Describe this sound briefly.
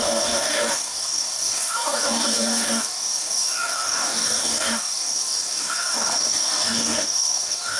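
Tiny skew chisel cutting a softwood dowel spinning on a wood lathe at about 2000 rpm.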